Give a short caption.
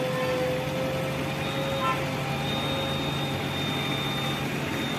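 JCB 3DX backhoe loader's diesel engine running steadily under work.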